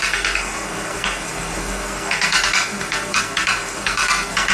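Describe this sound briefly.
Long serrated cake knife cutting a sponge cake around a cardboard cake board, its metal blade clicking and scraping against the board edge and the stone counter in quick runs of clicks. A steady low hum runs underneath.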